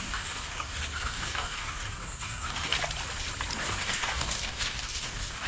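Dogs' paws splashing as they wade through a shallow creek, in irregular short splashes that get busier about halfway through, over a low steady rumble.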